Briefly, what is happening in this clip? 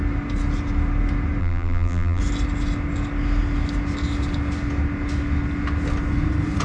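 Steady low machine hum with a constant droning tone, and small scattered clicks and ticks of wires and terminal connectors being handled at a car battery.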